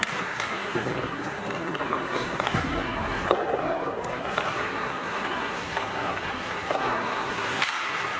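Ice hockey play on a rink: skate blades scraping the ice over a steady rink din, with a few sharp clacks of sticks and puck.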